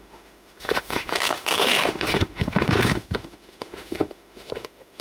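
Paper envelopes and papers rustling and crinkling as they are handled, a run of rustles loudest about one and a half seconds in, then a few lighter ones.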